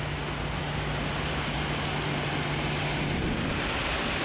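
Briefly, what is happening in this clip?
Sea surf: waves washing and breaking on the shore in a steady rush.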